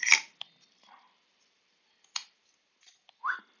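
Mostly quiet, with a few faint, sharp clicks from a Light My Fire FireKnife by Morakniv being handled as its firesteel is pulled out of the back of the handle. A brief squeak comes near the end.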